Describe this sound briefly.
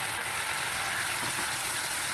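Onion-spice masala sizzling steadily in oil in a non-stick frying pan as mustard seed paste is added to it.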